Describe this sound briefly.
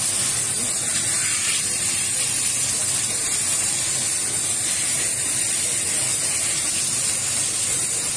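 Steam jet from a Scarpavapor No Limits shoe-cleaning machine hissing steadily at high pitch as it blasts a foam-covered shoe.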